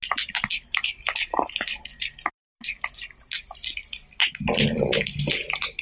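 Close-miked cat eating raw meat: rapid wet licking and chewing clicks in two runs, with a brief pause about two and a half seconds in.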